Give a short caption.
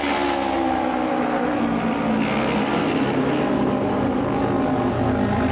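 Japanese Autorace racing motorcycles' 600 cc twin-cylinder engines running hard in practice laps. Several engines sound at once, and their pitch rises and falls as the bikes power through the turns and down the straights.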